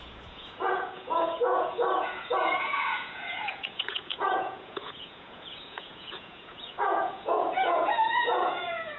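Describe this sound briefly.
Animal calls in short repeated bursts, in three groups, the last ending in a falling call. Between them comes a quick run of sharp clicks.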